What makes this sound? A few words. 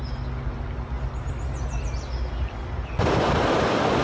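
river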